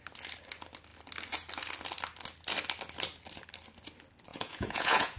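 Foil wrapper of a Pokémon TCG Breakpoint booster pack crinkling in the hands as it is torn open, in many small irregular crackles with a louder burst of tearing about four and a half seconds in.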